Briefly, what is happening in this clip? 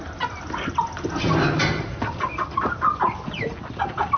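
Small flock of eight-week-old Cornish cross meat chickens, with a few egg-layer hens among them, clucking and peeping in short, scattered calls while they feed.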